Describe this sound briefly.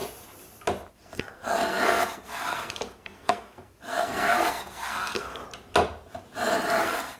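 A cast-iron core box plane cutting a half-round hollow in a wooden board.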